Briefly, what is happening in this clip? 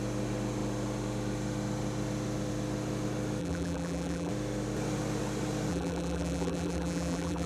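1975 Amana Radarange RR-6W microwave oven running with a steady hum.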